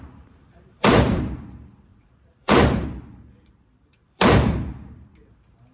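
Four single gunshots from a red AR-style firearm, fired slowly about one and a half seconds apart, each followed by a decaying echo in the enclosed indoor range.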